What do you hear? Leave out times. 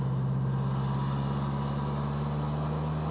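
BMW K1200LT's inline four-cylinder engine running steadily under way, with wind rushing over the bike.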